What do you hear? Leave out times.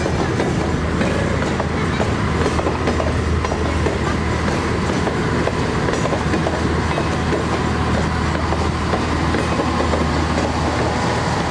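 Freight train of container flatcars rolling past, wheels clattering steadily over the rail joints.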